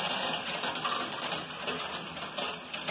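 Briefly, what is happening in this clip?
LEGO Technic Great Ball Contraption modules running: motor-driven conveyor belts, gears and a stepper lift going steadily, with many small clicks and rattles of plastic parts and balls moving through them.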